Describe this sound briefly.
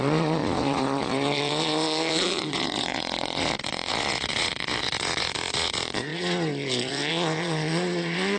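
Renault Clio Rally3 Evo rally car driven flat out on gravel: its engine climbs in pitch and drops back again and again through the gear changes. The sound jumps abruptly several times as one pass gives way to the next.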